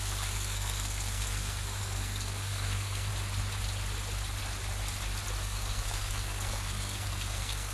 Gradierwerk, Bad Orb, Deutschland - Walk through the Gradierwerk
The Gradierwerk is a location for tourists, where they could see how until the 19th century water was treated to gain salt out of it. The water is rinsing down bushwoods in the Gradierwerk, the amount of water changes, as you can hear during the walk.